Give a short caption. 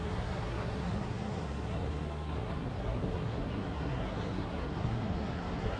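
Steady traffic and road noise, a continuous low rumble with no distinct events.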